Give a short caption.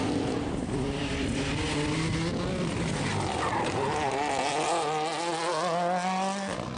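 Mini Countryman rally car accelerating hard past at close range.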